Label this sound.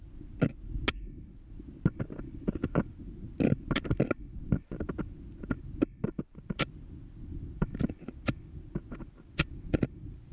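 camera rig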